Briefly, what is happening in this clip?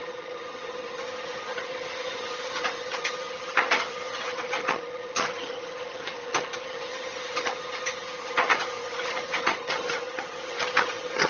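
Desktop laser printer running, with a steady hum and irregular mechanical clicks and clunks as it feeds paper.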